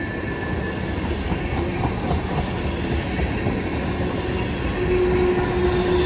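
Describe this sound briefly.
Long freight train's cars rolling past with a steady rumble of steel wheels on rail. Wheel squeal rings out in steady tones that fade and return.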